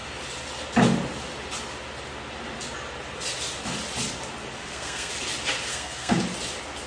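Wooden spoon stirring cookie dough in a glass mixing bowl, with two dull knocks of the bowl and spoon, one about a second in and one near the end, and a couple of lighter ones in between.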